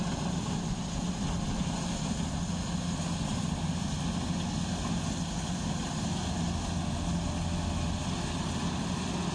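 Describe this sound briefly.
Kubota DC-93G combine harvester running while cutting rice: a steady engine hum under the whir of its machinery.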